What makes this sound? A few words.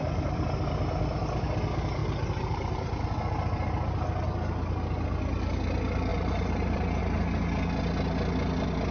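truck engine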